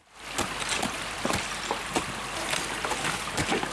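Shallow sea water lapping and trickling around floating ice floes, with irregular small clicks and plops every half second or so.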